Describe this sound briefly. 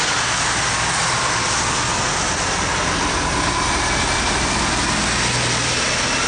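Scania articulated lorries' diesel engines running as they pull slowly round a junction, a steady heavy engine note that swells as each truck comes close, over general traffic and tyre noise.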